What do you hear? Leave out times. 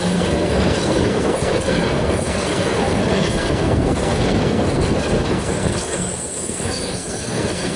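Freight train of new Bessemer and Lake Erie steel ore hopper cars rolling past close by: a steady loud rumble of wheels on rail, with several brief high-pitched wheel squeals scattered through.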